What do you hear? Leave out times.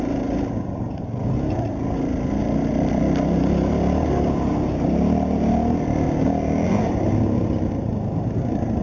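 Dirt bike engine pulling hard up a steep dirt trail, revving up and down over and over as the throttle comes on and off.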